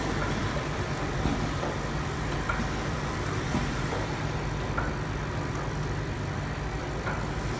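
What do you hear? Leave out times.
Soap film wrapping machine running: a steady motor hum under a continual clatter of small clicks and knocks from its feeding and wrapping mechanism.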